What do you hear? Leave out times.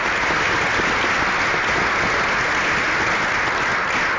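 Applause: many hands clapping together in a loud, steady patter.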